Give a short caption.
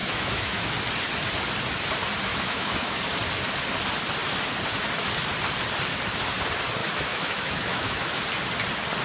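Heavy hailstorm: hail falling hard with rain, a dense steady hiss of many small impacts.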